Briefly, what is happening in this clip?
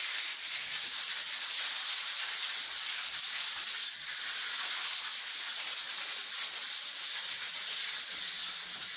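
Hand sanding of a filled plaster wall with fine P180 sandpaper: continuous rasping back-and-forth strokes.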